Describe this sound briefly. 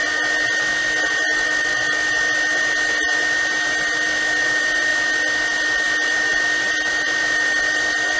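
KAIWEETS KEH01 mini heat gun running steadily on its low setting: the fan blowing hot air with an even rush and a steady high-pitched whine.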